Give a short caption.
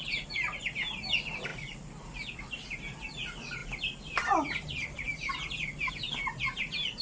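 Chickens chirping and peeping nonstop in many short, high, falling notes.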